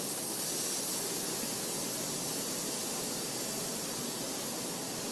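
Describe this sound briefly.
Steady, even hiss of background noise, brightest in the upper range.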